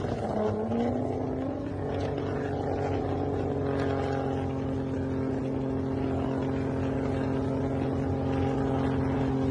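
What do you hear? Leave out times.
Nissan GT-R's twin-turbo V6 engine revved hard several times, its pitch climbing sharply and falling back. After a brief cut, it settles into a steady, unchanging drone for the rest.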